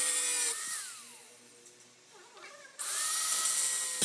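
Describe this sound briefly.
Workshop tool work.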